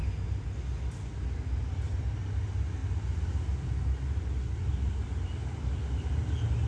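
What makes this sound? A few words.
diesel locomotive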